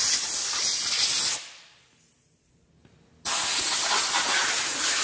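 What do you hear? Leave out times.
Compressed air hissing from an air nozzle in long, loud blasts.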